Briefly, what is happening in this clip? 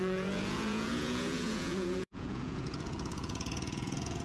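Motorcycle engine accelerating, its pitch rising steadily.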